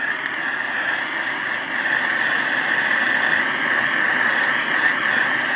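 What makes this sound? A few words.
heating tool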